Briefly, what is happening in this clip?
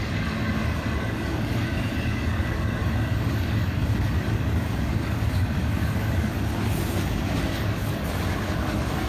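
Florida East Coast Railway freight cars rolling past with a steady rumble of steel wheels on rail.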